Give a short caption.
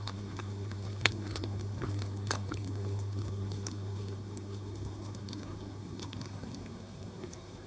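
A cat crunching dry kibble from a bowl, with sharp clicks now and then, over the steady low hum of a small 3 W aquarium pump driving a homemade water fountain.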